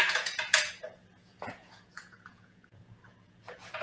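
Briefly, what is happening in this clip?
Metal hand tools clinking and scraping against the metal mounting bolts and frame of a CRT television tube, in irregular clanks.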